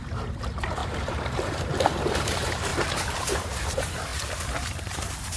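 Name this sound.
water splashing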